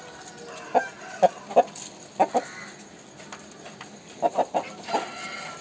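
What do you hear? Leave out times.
Chickens clucking.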